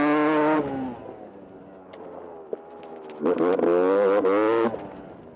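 Sherco enduro motorcycle engine heard from the rider's helmet camera: held open hard for about a second, then off the throttle and burbling, then opened up again for a second and a half about three and a half seconds in before backing off once more.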